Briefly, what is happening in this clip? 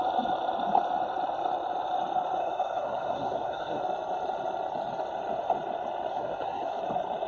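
Underwater ambient noise as heard by a submerged action camera resting on the sea floor: a steady muffled hiss with faint, irregular low crackles.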